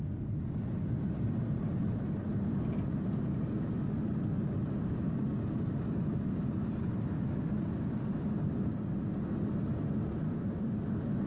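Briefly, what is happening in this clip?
Jet airliner cabin noise on the landing rollout.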